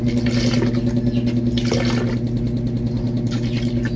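Milk pouring from a carton in a thin stream into a plastic blender jar, a soft liquid trickle, over a steady low electrical hum. There is a light tap about two seconds in.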